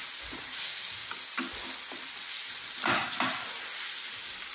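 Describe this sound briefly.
Greens and filling sizzling in a frying pan on a gas stove, with a steady hiss, while a wooden spoon stirs and scrapes the pan, making many irregular knocks and clicks.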